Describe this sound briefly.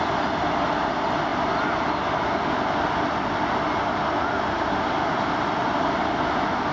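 WAG-5P electric locomotive pulling away slowly with a steady running hum.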